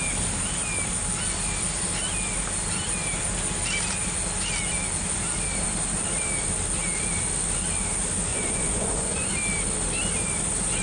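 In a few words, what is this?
bird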